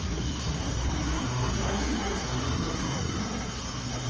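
Steady low outdoor rumble with hiss, with faint voices in the background.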